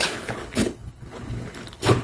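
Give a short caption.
Hands kneading, stretching and folding a large mass of slime with glitter and beads mixed in. It makes sticky squelching with dense, irregular crackles and pops.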